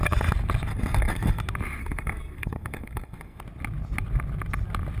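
Tour Jeep driving along a paved street, heard from inside the vehicle: a steady low engine and road rumble with wind buffeting the microphone. Frequent sharp clicks and knocks, thickest in the first second and a half.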